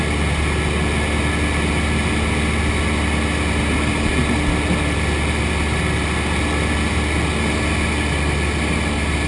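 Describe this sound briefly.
Cessna 172's piston engine and propeller droning steadily, heard inside the cockpit, with an even, unchanging pitch.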